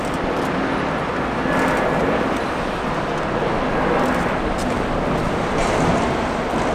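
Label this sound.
jet aircraft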